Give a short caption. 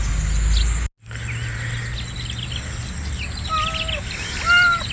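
Outdoor marsh ambience.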